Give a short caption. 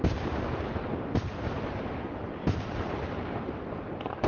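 Aerial firework shells bursting.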